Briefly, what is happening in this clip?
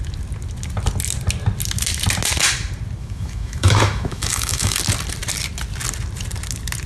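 Plastic wrapping on a deck of game cards being picked at and torn open.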